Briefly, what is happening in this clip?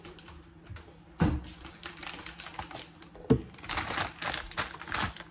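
Spatula scraping and clacking against a nonstick sauté pan as food is stirred: a quick, irregular run of scrapes and taps.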